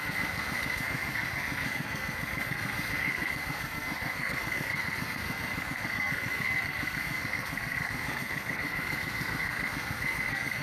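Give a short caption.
Small engine of a water-well drilling rig running steadily, driving the drill rod into the ground, with a fast even pulse and a steady high whine over it.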